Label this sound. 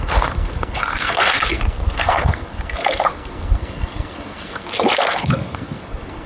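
fish splashing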